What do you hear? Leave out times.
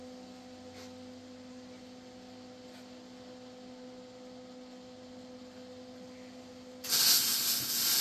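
Loud steady hiss that cuts in and out abruptly several times. In the quieter stretches between, a steady low hum carries on.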